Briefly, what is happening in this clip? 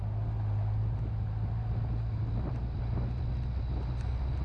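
Mitsubishi Pajero's engine running under load as it drives through deep mud ruts.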